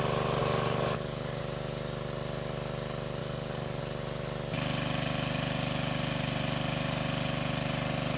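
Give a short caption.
Small engine-driven water pump running steadily as it pumps water out of a pool, with water gushing from its discharge hose.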